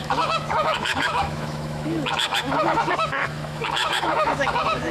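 A flock of flamingos honking in goose-like bursts, several birds calling over one another in three or four rounds, over a faint steady low hum.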